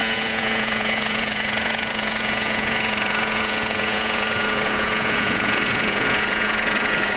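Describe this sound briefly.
Homemade light helicopter's small piston engine and rotor running steadily with a fast, rattling pulse.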